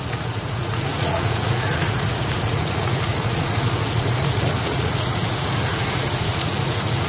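Poha chakli dough sizzling in hot oil as it is pressed from a chakli press straight into the pan: a steady frying hiss that gets a little louder about a second in.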